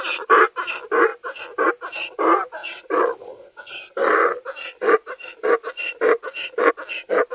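Donkey braying: a long run of rhythmic pulses, about three or four a second, with a longer drawn-out note about four seconds in.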